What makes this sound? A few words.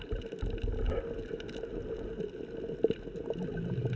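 water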